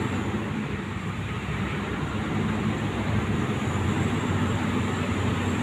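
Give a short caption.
Diesel engine of a BOMAG BC772 landfill compactor running steadily, a deep even drone.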